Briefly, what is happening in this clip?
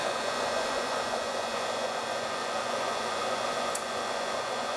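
Belt-driven milling machine running a rotating boring head over a steam-engine crankshaft journal, with a steady whir.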